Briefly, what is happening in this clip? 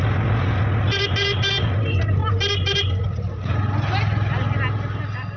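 Auto-rickshaw engine running steadily under way, heard from inside the cab.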